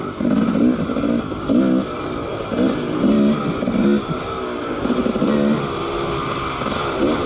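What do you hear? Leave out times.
Dirt bike engine running hard, its revs rising and falling over and over as the throttle is worked along a rough trail.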